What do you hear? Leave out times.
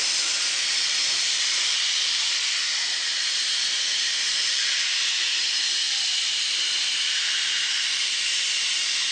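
Steam locomotive 3237, a NSW C32 class 4-6-0, creeping along the platform with its cylinder drain cocks open, giving a loud, steady hiss of escaping steam.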